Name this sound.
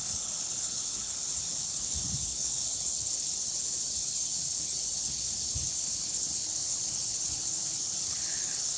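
cicada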